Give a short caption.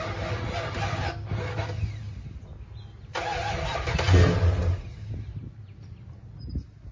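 Ford 302 V8 in a 1987 Ford Ranger being cold-started.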